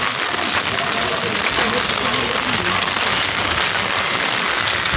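Steady rain falling, with a constant hiss of many small, sharp drop ticks. Faint voices sound far off in the background.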